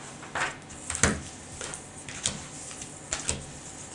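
Tarot cards being gathered up and squared into a pile on a tabletop by hand: a series of about six short taps and slides, spaced roughly half a second apart.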